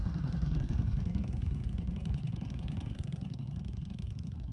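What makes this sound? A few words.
vehicle engine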